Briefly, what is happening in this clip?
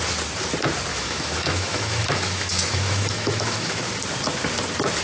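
Metal scraper blade scratching and clicking against a cracked plastic car bumper as paint is scraped back around the damage, over a steady hiss.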